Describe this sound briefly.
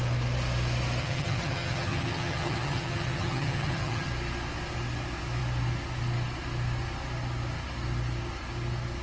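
Rail grinding machine working the track: the grinding stones on the rails give a harsh hiss over the machine's steady low engine drone.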